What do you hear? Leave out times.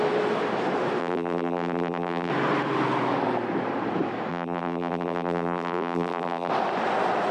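Freeway traffic and vehicle engines.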